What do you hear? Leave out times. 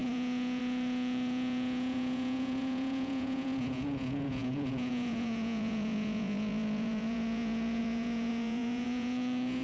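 Ligier race car's Honda engine running hard at high revs.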